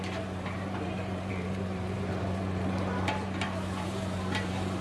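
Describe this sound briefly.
Two metal spatulas scraping and clicking against a large flat wok as food is flipped, over the sizzle of frying. A steady low hum runs underneath.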